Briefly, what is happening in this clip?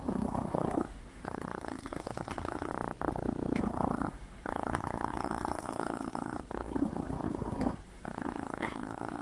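Domestic cat purring in a steady rhythm, each breath cycle alternating a brighter phase with a lower, deeper phase.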